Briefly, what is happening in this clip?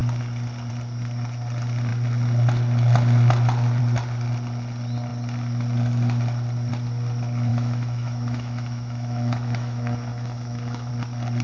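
High-voltage electrical arc at a substation tower: a loud, steady low electrical buzz with scattered crackles.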